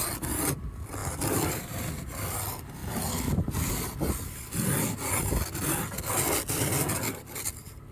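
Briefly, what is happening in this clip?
Plastic ice scraper with a toothed blade scraping snow and ice off a car's window glass in quick repeated strokes.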